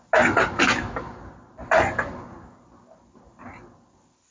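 Sharp knocks and clatters of metal workshop hardware on a workbench. Three come in quick succession about half a second in, another about a second later, and a faint one near the end.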